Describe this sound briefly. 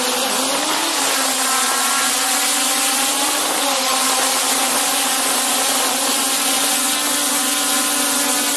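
DJI Mavic 2 Pro quadcopter's motors and propellers whining, heard from a microphone on the drone itself.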